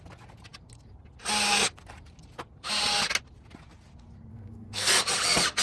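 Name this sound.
cordless drill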